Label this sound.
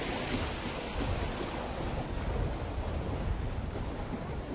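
stream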